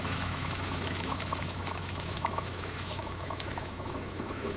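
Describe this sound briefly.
Steady crackling hiss over a low hum, with scattered faint clicks.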